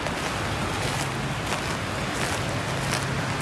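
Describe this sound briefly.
Footsteps crunching over a beach thickly strewn with small shells, over a steady hiss of wind on the microphone.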